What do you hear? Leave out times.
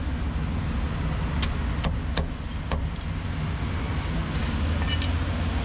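Heavy meat cleaver chopping roast duck on a thick wooden chopping block.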